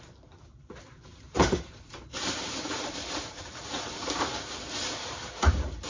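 Groceries being handled and set down on a kitchen counter: two dull thumps, one about one and a half seconds in and one near the end, with light rustling of plastic bags between them.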